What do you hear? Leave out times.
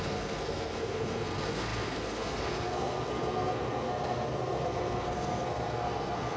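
Diesel locomotive engine running steadily under its long hood, with wheels rolling on the track, heard close up from the cab.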